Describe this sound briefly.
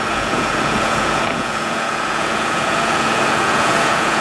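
Steady diesel running of a work train's rail-mounted tie crane as it travels along the cars handling ties, with a few knocks and clanks.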